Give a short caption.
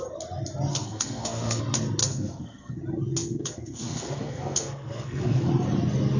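Knife striking the back of a halved pomegranate to knock the seeds out.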